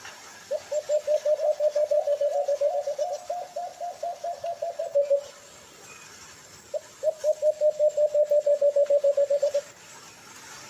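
White-eared brown dove (alimokon) calling: two long runs of rapid, evenly repeated low hooting notes, about six a second, the first starting about half a second in and lasting over four seconds, the second starting near the middle and lasting about three.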